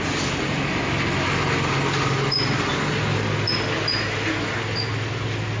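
Steady low background hum with about half a dozen short, high-pitched chirps scattered through the second half.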